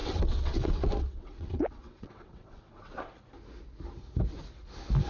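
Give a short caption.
A cat moving about close to the microphone inside a box on carpet.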